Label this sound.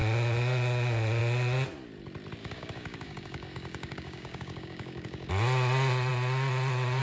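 chainsaw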